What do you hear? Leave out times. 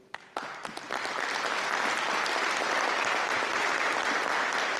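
Audience applauding.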